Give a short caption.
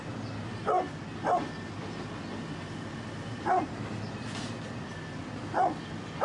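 Brindle pit bull barking at intervals, about thirteen short barks, some single and some in quick pairs, over a steady low background hum.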